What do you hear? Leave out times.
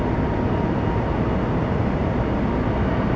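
Steady rushing noise with a low hum from an EU07 electric locomotive standing at the platform with its train.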